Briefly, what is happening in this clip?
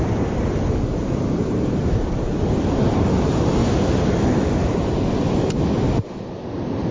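Surf washing and breaking around the legs, with wind rushing over the microphone.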